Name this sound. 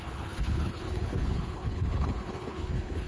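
SUV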